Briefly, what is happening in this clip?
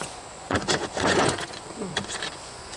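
Cured mortar being chipped and pried out of the ribbed underside of a plastic shower base with a hand tool: irregular runs of sharp knocks and cracking, with chunks breaking loose and short pauses between runs.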